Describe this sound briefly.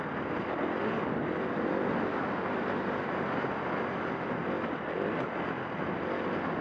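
2011 KTM 350 dirt bike's four-stroke single-cylinder engine under hard riding.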